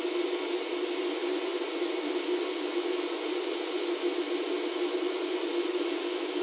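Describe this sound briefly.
Steady air rush and fan hum of a fume hood's extraction fan, running at an even level.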